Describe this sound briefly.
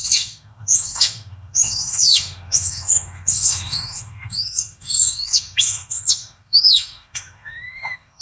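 Baby long-tailed macaque giving a long, irregular string of short, high-pitched squeals and screams: distress calls.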